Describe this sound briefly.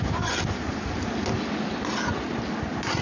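Metal spatula scraping and knocking against a metal kadai as brinjal fry is stirred, a handful of separate scrapes and taps spread through.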